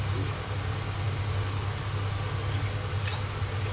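Steady low machine hum, with a faint click about three seconds in.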